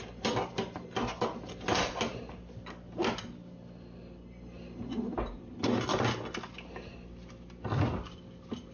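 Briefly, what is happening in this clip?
Irregular clicks, taps and light rattles of a kitchen faucet's sprayer hose and fittings being handled and fed down through the sprayer base into the stainless-steel sink.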